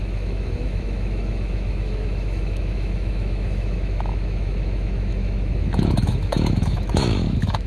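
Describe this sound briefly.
Echo CS-590 two-stroke chainsaw test-run with its chain freshly refitted: after a steady low run, a few short revs.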